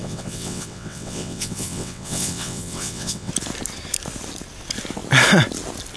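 Footsteps crunching on thin snow, an irregular run of soft crunches, with one short, loud cry falling in pitch about five seconds in.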